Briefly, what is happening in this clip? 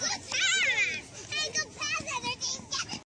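Young children's voices and shouts with adults talking, as children play football.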